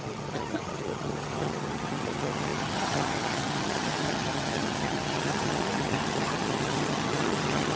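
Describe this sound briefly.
Ocean surf breaking and washing up a sandy beach: a steady rush of noise that swells and ebbs in long waves.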